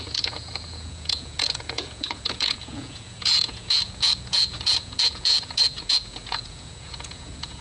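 Socket ratchet wrench clicking as a bolt on the air intake box is worked loose. Scattered clicks at first, then a steady run of about three clicks a second for a few seconds.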